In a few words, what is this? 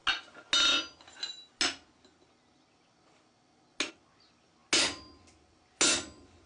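blacksmith hammer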